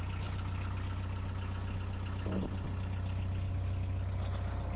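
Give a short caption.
Bobcat 743B skid steer's diesel engine running steadily at idle, holding an even pitch.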